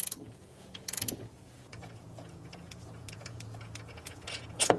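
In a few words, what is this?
socket wrench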